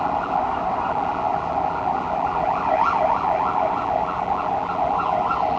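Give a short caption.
Police car siren on a marked Ford Crown Victoria Police Interceptor, sounding while the car runs Code 3 to a call.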